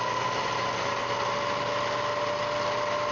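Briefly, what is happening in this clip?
Bridgeport Series 1 vertical milling machine head running in low range, its spindle motor and variable-speed drive giving a steady whine and hum. One tone of the whine rises slowly in pitch as the speed-change handwheel is turned to raise the spindle speed toward 300 rpm.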